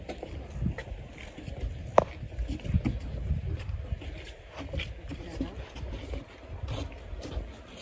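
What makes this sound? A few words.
footsteps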